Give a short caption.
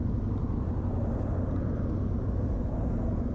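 Suzuki V-Strom 650XT's V-twin engine running under way, mixed with wind rush on the handlebar-mounted camera.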